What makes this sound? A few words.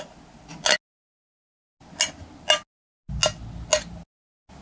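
click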